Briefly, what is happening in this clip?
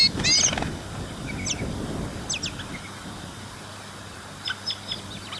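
Tawny-crowned honeyeaters at the nest.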